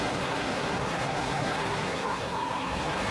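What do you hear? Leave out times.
Outdoor grassland ambience.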